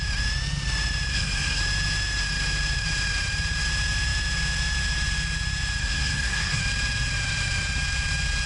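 WOSAI 20V WS-MD13 brushless cordless drill on second speed, running steadily with a high motor whine as a large wood bit bores into a wooden beam, the bit scorching the wood. The pitch dips slightly a few times as the bit bites.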